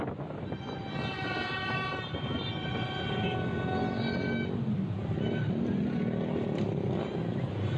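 Motorbike and scooter engines in heavy street traffic, heard from a moving motorbike with wind on the microphone. Horns sound in long, held blasts of several pitches at once from about a second in until nearly five seconds.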